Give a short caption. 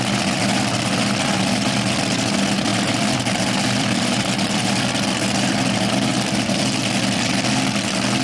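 Dragster's engine idling steadily.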